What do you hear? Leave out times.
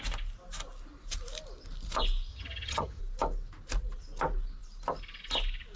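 Knife chopping cucumber on a wooden plank.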